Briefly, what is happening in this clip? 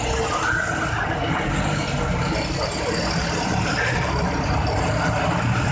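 Street ambience: steady road-traffic noise with faint voices in the background.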